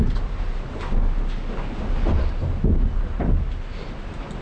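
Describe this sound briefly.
A hardcover book being opened and its paper pages leafed through and handled close to a microphone: an irregular run of rustles and soft knocks.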